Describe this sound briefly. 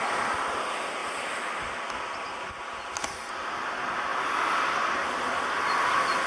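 Road traffic passing.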